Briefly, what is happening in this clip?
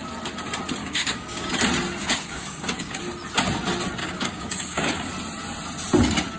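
Automated side-loader garbage truck running while its hydraulic arm lifts, shakes out and lowers a wheeled recycling cart: engine noise under a hydraulic whine that rises and falls, with repeated knocks and bangs from the cart and arm.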